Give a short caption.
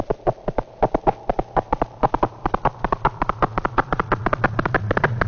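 Soundtrack suspense cue: rapid repeated pulses that speed up and rise steadily in pitch.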